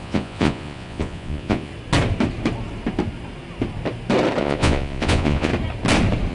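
Aerial fireworks shells bursting in a rapid, irregular string of loud bangs, coming thicker and faster about four seconds in.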